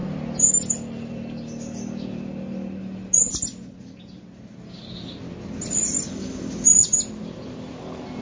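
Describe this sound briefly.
Blue-crowned hanging parrot (serindit) calling.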